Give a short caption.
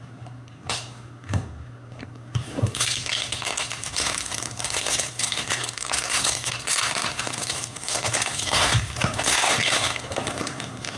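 A trading-card pack's shiny plastic wrapper being torn open and crinkled by hand.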